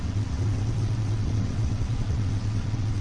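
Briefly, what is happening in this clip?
Steady low drone of a car driving, engine and tyre noise heard from inside the cabin, without change in pitch or level.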